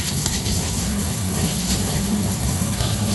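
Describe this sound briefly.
A steady machine hum with a low rumble, overlaid by light irregular metallic ticking.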